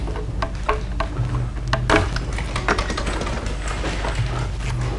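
One-way security screw being turned into a wooden board by hand with a flathead screwdriver, the screw lubed with drill lube. Faint, irregular clicks and ticks as the screwdriver turns, with one sharper click a little past one and a half seconds in.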